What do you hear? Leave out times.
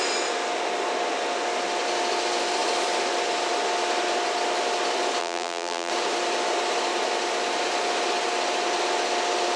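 A JR West 115 series electric train standing at the platform, its onboard equipment giving a steady hum of a few fixed tones over a hiss.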